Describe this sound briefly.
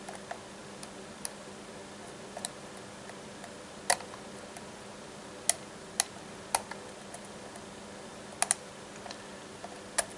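Light metallic clicks at irregular intervals from a lock pick working the pins of a Baldwin pin-tumbler lock cylinder held under a tension wrench.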